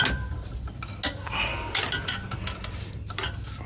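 Hands handling parts on top of a car engine, making scattered light clicks and taps, with a few sharper clicks about a quarter second in, just after a second, and near two seconds.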